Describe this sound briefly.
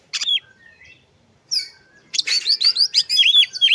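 Oriental magpie-robin singing.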